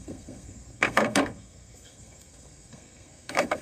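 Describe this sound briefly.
Plastic air cleaner housing being tilted back and pulled off the throttle body of a 4.3 V6.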